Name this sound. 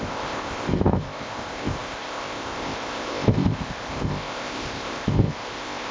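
wind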